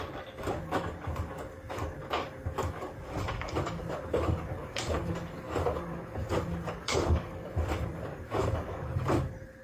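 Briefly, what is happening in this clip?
Hoover H-Wash 350 front-loading washing machine's drum turning and tumbling a load of towels, with irregular soft thumps and knocks as the laundry drops.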